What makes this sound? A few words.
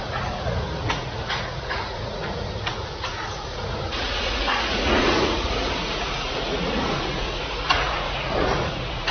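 concrete tools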